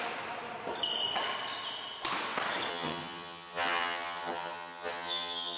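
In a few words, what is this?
badminton rally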